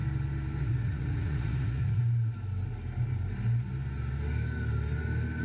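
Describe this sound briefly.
Side-by-side utility vehicle's engine running steadily under load as it drives through swamp water and mud, with water spraying up around it.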